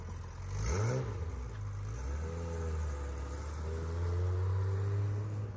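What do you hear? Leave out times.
Air-cooled Porsche 911 flat-six engine being blipped, about five sharp rises and falls in revs between stretches of steady low-speed running as the car pulls away and drives off.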